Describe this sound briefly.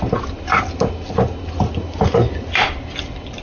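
A metal spoon scraping and knocking against an unglazed clay tagine while chopped onion is spread over chicken pieces.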